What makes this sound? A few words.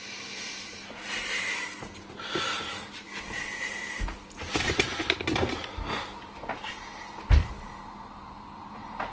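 inflatable toy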